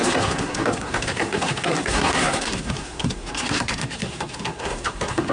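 Young racing pigeons cooing in a small loft, with many short clicks and scuffs through it.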